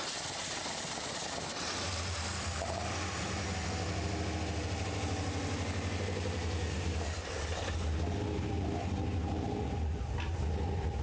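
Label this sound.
car engine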